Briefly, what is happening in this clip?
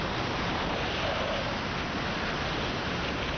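Wind rushing over the camera microphone as a skier runs downhill at speed, mixed with skis sliding over groomed snow.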